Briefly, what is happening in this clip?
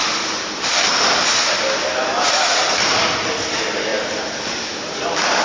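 Feet landing hard on a wooden plyo box and on the gym floor during repeated box jumps.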